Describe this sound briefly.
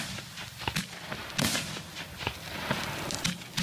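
Aerial fireworks bursting overhead: about eighteen sharp bangs at irregular intervals, each trailing off into the crackle and hiss of burning stars, with a few brief lulls between volleys.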